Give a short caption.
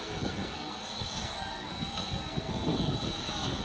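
BR Standard steam locomotive moving slowly under steam.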